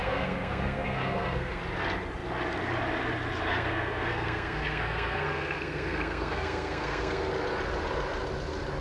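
Short Sunderland flying boat's four piston engines droning in a low pass overhead, the pitch sliding down as it goes by. It then moves away, fading a little near the end.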